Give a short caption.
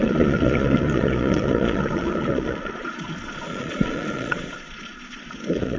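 Scuba diver breathing through a regulator underwater.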